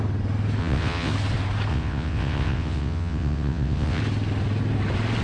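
A small engine running steadily at low speed, with wheels and the dogs' feet rolling and crunching over a gravel trail as the dog team pulls the rig.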